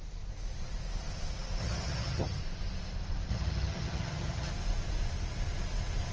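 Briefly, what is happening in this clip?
Coach engine drone and tyre noise on a wet road, heard from inside the front cabin of a moving bus in heavy rain, with the horn tooting.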